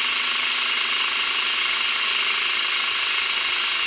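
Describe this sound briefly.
Metal lathe turning a steel bar, the cutting tool taking a steady pass along it: an even, high-pitched hiss of the cut over the machine's running, unchanging throughout.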